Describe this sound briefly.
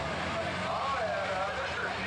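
Several racing cars' engines revving and droning together, pitches rising and falling, as the cars slide around the track on steel-plate 'skis' welded to rims in place of their rear tyres. Crowd voices mix in.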